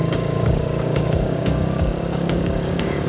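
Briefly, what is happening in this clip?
Yamaha scooter's engine running as it is ridden.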